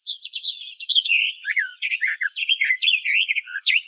Sound effects > Animals
A recording of a Garden Warbler. Edited using RX11.
recording, Garden, nature, Bird, warbler, birdsong, UK, field